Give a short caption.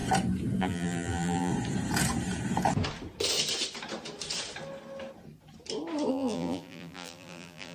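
A small electric motor hums steadily with light ticking, from a cat head massager running.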